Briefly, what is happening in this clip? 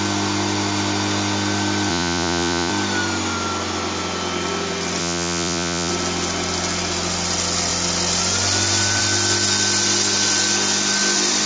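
Scattered clicks and knocks as the Hoover Turbopower 2 upright vacuum cleaner is handled.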